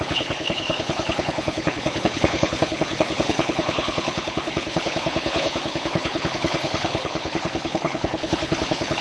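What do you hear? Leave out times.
Engine of an assembled circular saw rig running steadily with a fast, even chugging pulse.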